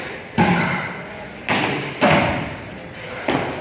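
Dull thuds of feet landing on a concrete floor as trainees jump in and out of tyres, about four landings with echo from the large hall.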